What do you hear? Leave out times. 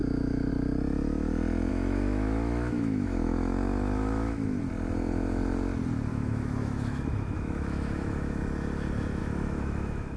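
2018 Honda CRF250L's single-cylinder four-stroke engine pulling away.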